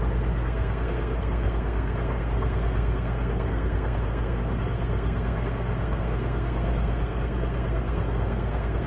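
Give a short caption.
Miele W1 front-loading washing machine running.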